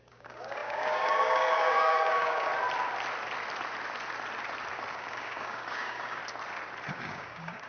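Church congregation applauding a graduate. The applause swells in the first couple of seconds, then fades gradually over the next five.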